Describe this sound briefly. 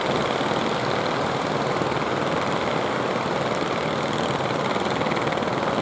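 Steady, unbroken mix of surf and the running engines of motorised outrigger fishing boats coming in through the waves.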